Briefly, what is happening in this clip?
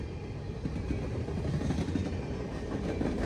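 A long freight train's cars rolling past at track side, with steel wheels clattering over the rail joints and a steady heavy rumble.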